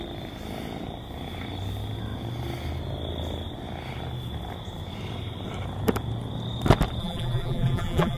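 Outdoor ambience with a steady high-pitched insect drone and a low hum that sets in about one and a half seconds in. A few sharp knocks come near the end; the loudest is about six and a half seconds in.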